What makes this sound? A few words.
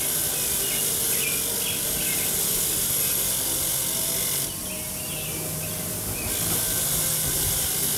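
bench grinder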